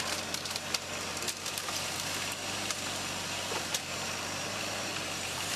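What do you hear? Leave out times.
Mini digger engine running steadily, with a few knocks as it handles the fallen trunks.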